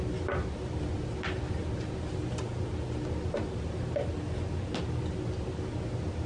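Low steady room hum with about half a dozen light, irregular ticks and taps, the sharpest about three and a half seconds in.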